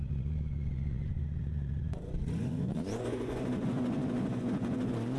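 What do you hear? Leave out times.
Porsche 911 GT2 RS twin-turbo flat-six running steadily.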